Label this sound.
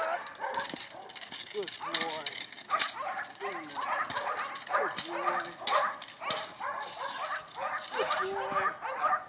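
dog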